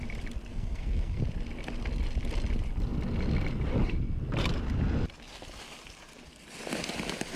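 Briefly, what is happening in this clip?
Mountain bike ridden over a rough, stony trail, with constant rattling and knocking from the bike and wind rushing on the microphone.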